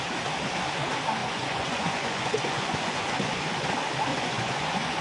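Small waterfall splashing into a rocky stream pool: a steady rush of falling water.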